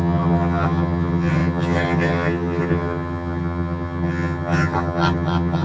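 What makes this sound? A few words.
car engine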